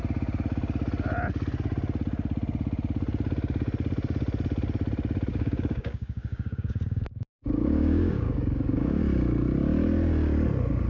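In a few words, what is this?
dirt bike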